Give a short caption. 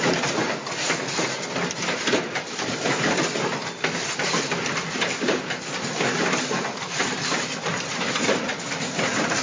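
Automatic three-pin plug insert crimping machine running: a steady, dense clatter of rapid clicks and knocks from its air-driven cylinders and crimping heads.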